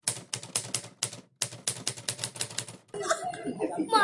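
A fast, even run of sharp clicks, about eight a second, in two stretches with a short silent break between them.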